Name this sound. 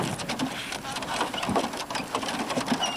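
dog claws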